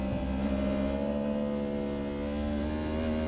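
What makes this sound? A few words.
motorcycle engine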